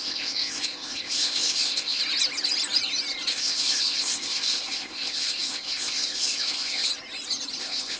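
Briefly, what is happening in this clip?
A flock of red-cowled cardinals calling together, a dense, continuous chatter of overlapping high chirps and squeaky notes.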